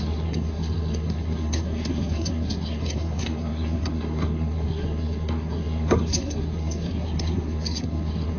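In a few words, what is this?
motor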